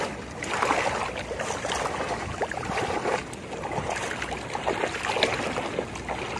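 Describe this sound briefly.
Water sloshing and splashing around a person's legs as he wades through shallow water, swelling and easing in uneven surges with his strides.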